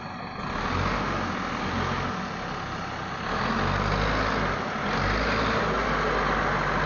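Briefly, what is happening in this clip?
Terex TLB 740S backhoe loader's diesel engine running and working, its note rising and falling in speed and load, with a few short sharp knocks.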